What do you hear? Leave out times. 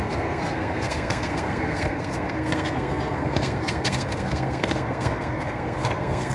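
Basketball bouncing on a concrete court, with sharp knocks at irregular intervals, over a steady background rumble.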